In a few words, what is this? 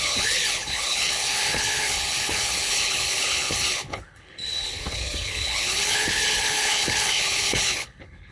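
cordless drill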